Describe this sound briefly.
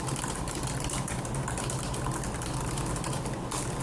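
Typing on a computer keyboard.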